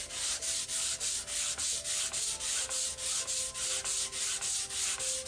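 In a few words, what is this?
sanding block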